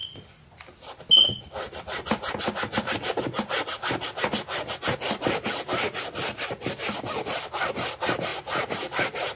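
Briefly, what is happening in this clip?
A paintbrush scrubbing acrylic paint onto a canvas in quick back-and-forth strokes, a dry scratchy rubbing with short pauses between strokes.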